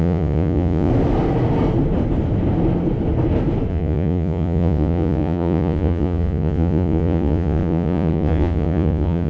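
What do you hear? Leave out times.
A Melbourne SW6 W-class electric tram running along the track, heard from inside its passenger saloon: a steady, loud, low running noise of wheels on the rails and motors, with faint steady tones mixed in.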